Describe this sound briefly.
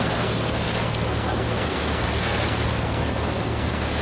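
Boat under way: a steady low engine hum under water splashing and rushing along the hull, with wind buffeting the microphone.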